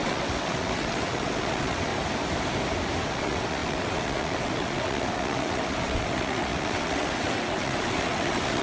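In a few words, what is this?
ocean waves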